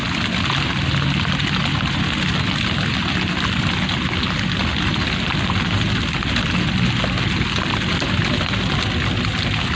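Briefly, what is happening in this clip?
Light rain falling steadily, a dense patter of small drops over a low, even rumble.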